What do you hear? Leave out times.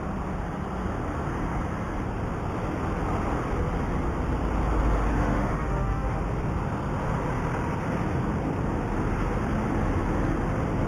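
Motorcycle riding in traffic: the engine running with its pitch rising and falling as the bike speeds up and slows, under steady wind noise on the microphone.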